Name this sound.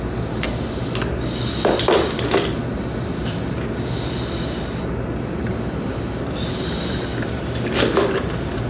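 dog breathing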